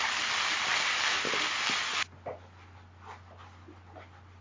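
Onions sizzling as they caramelize in a frying pan over a gas burner: a dense sizzle that stops abruptly about two seconds in. Only faint, soft handling noises follow.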